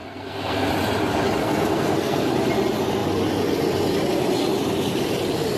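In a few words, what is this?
freight train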